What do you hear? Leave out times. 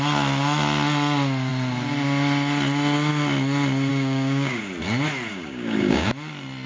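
Chainsaw cutting through maple wood, its engine note sagging under load and picking back up over and over as the chain bites and frees.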